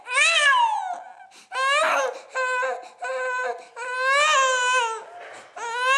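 Infant crying in a series of wails that rise and fall in pitch, one longer wail in the middle, stopping about a second before the end. The crying is a reaction to a piece of melon on a fork, the baby's first taste of melon.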